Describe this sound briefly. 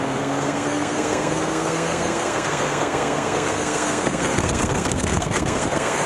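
Motorcycle engine accelerating.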